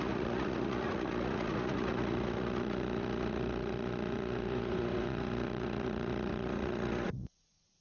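A loud, dense, steady droning noise with several held low tones, cutting off suddenly near the end and leaving only a faint high hiss.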